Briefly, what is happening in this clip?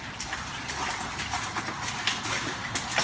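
Milk pouring and glugging from a plastic gallon jug into a plastic tote, over a steady low hum.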